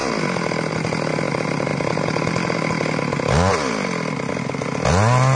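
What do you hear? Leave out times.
Stihl MS 382 two-stroke chainsaw cutting into a timber slab.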